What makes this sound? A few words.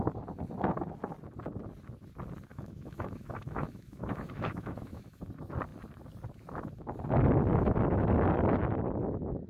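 wind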